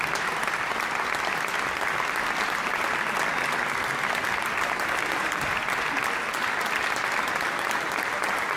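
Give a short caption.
A large audience applauding steadily, a dense, continuous clapping that keeps an even level throughout, as the orchestra takes its bows.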